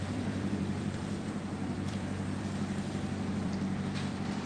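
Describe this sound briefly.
Boat engine idling steadily, a low even drone, with a few faint clicks.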